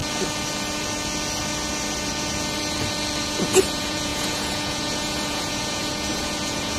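Steady electrical buzz made of many even tones, starting just under half a second in. About three and a half seconds in comes one brief squeak, likely a puppy's yip.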